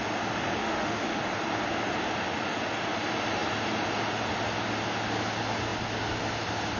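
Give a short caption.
Steady wash of small surf breaking along a sandy beach, an even continuous roar of water without separate events.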